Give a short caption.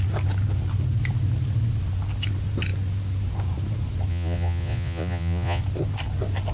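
A person chewing and biting fried tilapia close to the microphone: irregular crisp crunches and wet mouth clicks, over a steady low hum.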